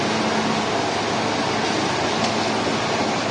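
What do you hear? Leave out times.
Terex RH340B hydraulic mining shovel running: the loud, steady noise of its power units and hydraulics, with a thin steady whine in it.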